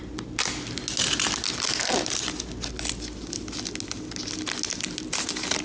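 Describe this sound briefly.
Foil wrapper of a Panini Select trading-card pack being torn open and crinkled by hand.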